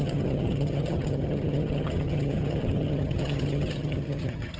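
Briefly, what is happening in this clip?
Downhill mountain bike running fast over a dirt trail, heard through a GoPro: a heavy rumble of wind buffeting and tyres on dirt, with the bike knocking and rattling over bumps.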